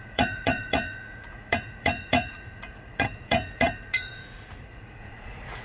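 Block of 2x4 wood knocking a propeller onto the shaft of a Johnson 150 outboard to seat it: about eleven sharp knocks in quick groups of two to four, each leaving a metallic ring, stopping a little after four seconds in.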